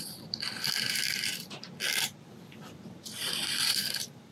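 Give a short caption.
Pen nib scratching across textured pastel paper as ink lines are drawn.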